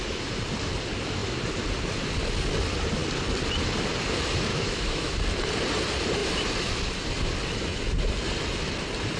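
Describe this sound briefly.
Wind buffeting the microphone over the steady rush and slap of choppy sea water while under sail.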